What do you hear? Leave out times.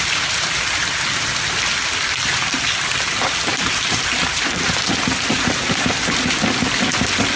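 Steady rain falling on grass, with a puppy scratching and gnawing at a wooden board.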